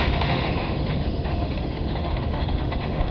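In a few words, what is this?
rain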